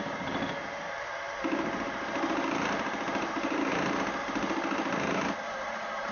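Milling machine spindle running, with an end mill cutting a keyway into the end of a metal shaft: a rougher, louder cutting chatter for about four seconds starting under two seconds in, then back to the steady sound of the spindle running.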